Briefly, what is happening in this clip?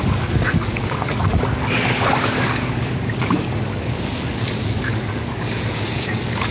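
A hooked tarpon splashing and thrashing in the water at the surface, with scattered small splashes.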